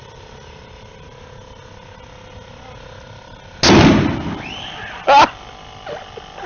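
Over-inflated basketball bursting with a single, very loud bang about three and a half seconds in, its echo dying away over about a second. A second short, loud sound follows about a second and a half later. Before the bang there is only a steady faint hum.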